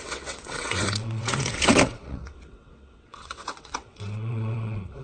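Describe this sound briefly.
Oreo chocolate sandwich cookies being crunched and chewed close to the microphone, mixed with crinkling of the plastic Oreo package.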